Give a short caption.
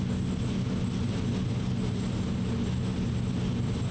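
Twin-turbocharged SML race engine running on an engine dyno at a steady speed, its low rumble holding an even pitch with no sweep in revs.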